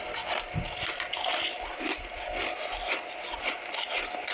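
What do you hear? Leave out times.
Close-miked crunching and crackling of freezer frost being bitten and chewed.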